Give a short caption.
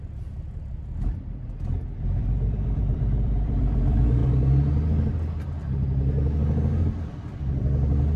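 Cat C13 diesel engine of a Kenworth W900 working hard, most likely on its jake brake, heard from inside the cab.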